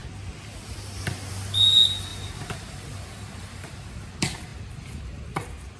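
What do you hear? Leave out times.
A volleyball being struck during play.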